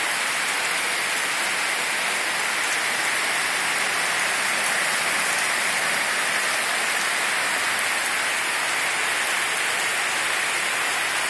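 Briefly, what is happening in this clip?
Heavy thunderstorm rain pouring down steadily, an even hiss with no letup.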